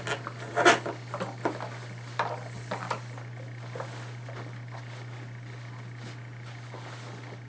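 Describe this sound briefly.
Scattered soft clicks and rustles of pants fabric being smoothed and lifted on an ironing board, and a steam iron being moved and set down, over a steady low hum.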